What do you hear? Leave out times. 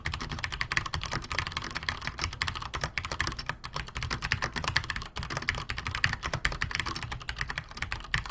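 Rapid typing on a Compaq-branded Cherry G80-1838HPU keyboard with vintage PCB-mounted Cherry MX Brown tactile switches and Cherry doubleshot keycaps: a dense run of key clicks.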